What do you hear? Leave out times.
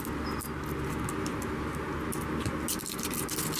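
Scissors cutting open a plastic blister pack of batteries, with crinkling plastic and the loose batteries clicking against each other in the hand.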